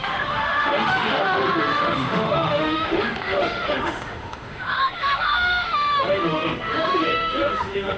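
Several high-pitched young women's voices shouting and calling out over one another, with a brief lull about four and a half seconds in.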